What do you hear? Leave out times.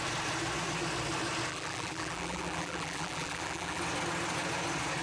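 Twin-turbo LS V8 idling steadily while it warms up, the coolant temperature climbing fast toward overheating.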